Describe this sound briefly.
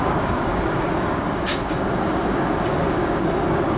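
Steady in-flight cabin noise of a Boeing 777-300ER: an even rush of air and engine noise with a faint hum.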